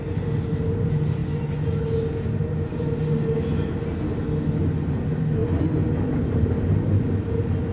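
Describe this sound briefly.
Double-stack intermodal freight cars rolling past: a steady, loud rumble of steel wheels on rail, with a constant hum-like tone running through it.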